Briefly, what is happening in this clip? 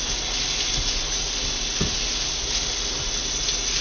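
Bathtub tap running steadily.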